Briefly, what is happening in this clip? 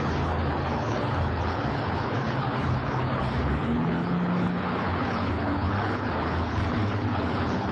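Boeing 727-200 freighter's three Pratt & Whitney JT8D turbofan engines running loud and steady, with a low hum that wavers in pitch.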